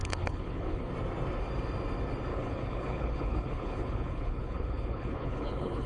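Steady road and engine noise heard inside a car cabin at motorway speed, with a few sharp clicks just after the start.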